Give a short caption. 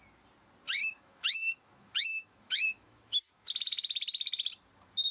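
Domestic canary singing: a run of short falling chirps.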